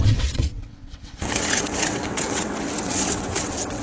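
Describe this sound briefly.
A metal rural mailbox being opened and envelopes taken out and handled.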